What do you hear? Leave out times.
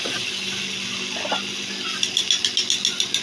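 A small spatula scraping and tapping a miniature metal wok while tomatoes and onions sizzle in it over a tiny gas burner.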